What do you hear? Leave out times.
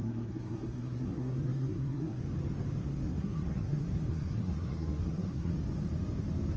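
Boeing 777's Pratt & Whitney PW4000-series turbofans spooling up.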